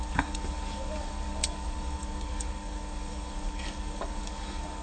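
Hot charcoal under skewered chicken lyulya kebab ticking and popping now and then, a few scattered sharp clicks, over a steady low hum.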